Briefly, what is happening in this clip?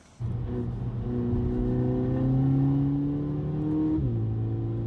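Volkswagen Polo GTI's 2.0 TSI turbocharged four-cylinder engine, heard from inside the cabin, pulling hard through the gears: the note climbs in each gear and drops at each upshift.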